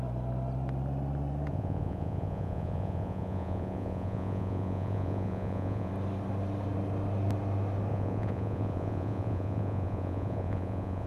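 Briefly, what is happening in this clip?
Motorcycle engine running on the move, with road and wind noise.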